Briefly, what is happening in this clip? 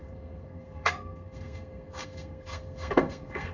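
Objects being handled, with sharp knocks and clatter.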